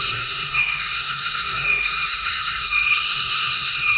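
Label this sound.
cicada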